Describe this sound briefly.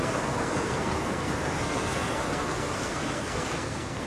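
Ocean waves washing in on a shore, swelling and fading in slow surges.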